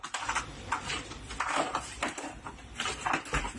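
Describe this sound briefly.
A cat's claws catching and scratching in fabric curtains as it climbs them.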